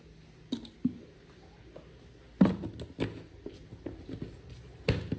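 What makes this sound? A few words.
objects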